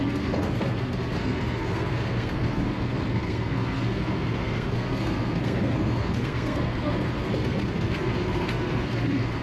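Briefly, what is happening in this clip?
Steady hum and whir of barn ventilation fans, with heifers moving through a wet concrete pen.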